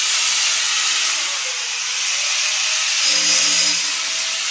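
Loud steady hiss that cuts off abruptly near the end.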